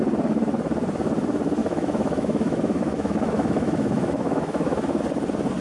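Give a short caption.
Black Hawk helicopter hovering overhead while it holds a chairlift tower crossarm on slings, its steady rotor and turbine noise.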